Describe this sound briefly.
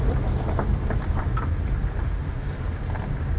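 Steady low rumble of a car driving.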